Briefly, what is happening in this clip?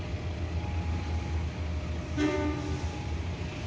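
Diesel locomotive of a fuel tanker freight train running and drawing closer, its low engine rumble growing louder.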